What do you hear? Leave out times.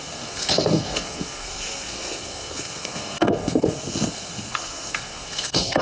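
A capuchin monkey pounding a stone down onto a wooden log, giving a series of sharp knocks in uneven clusters, as when cracking a nut with a stone tool.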